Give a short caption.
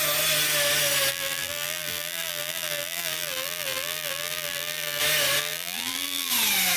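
Handheld pneumatic die grinder on an air hose running with a steady whine and hiss, its pitch wavering as it is worked against the metal.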